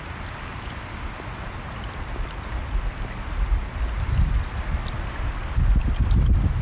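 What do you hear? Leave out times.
Running mountain stream rushing steadily.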